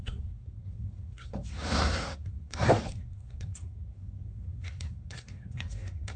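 A person chewing food with small crunches and mouth clicks, close to the microphone. A louder, noisier burst comes about one and a half seconds in and a shorter one about a second later.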